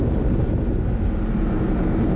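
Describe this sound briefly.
A motorboat running fast across the water: the engine drones and wind and water rush past.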